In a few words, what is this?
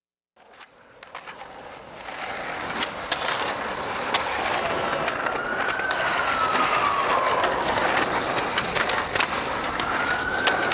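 street traffic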